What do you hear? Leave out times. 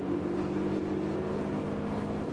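BMW Z3 2.8's straight-six engine heard from inside the cabin under hard acceleration, its pitch climbing in long rising sweeps and dropping sharply several times at gear changes, over steady road and wind noise.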